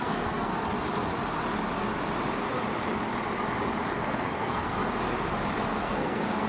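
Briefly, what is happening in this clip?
A train's engine running with a steady rumble and hum, unchanging throughout.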